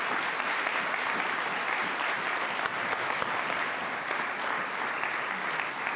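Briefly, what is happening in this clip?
Audience applause: many people clapping steadily, starting all at once.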